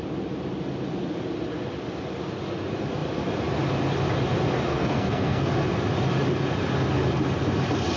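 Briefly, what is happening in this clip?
Freight cars rolling slowly past with wheel clatter.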